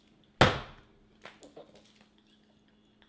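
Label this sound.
laughter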